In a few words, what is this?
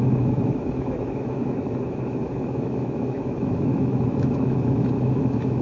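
rumble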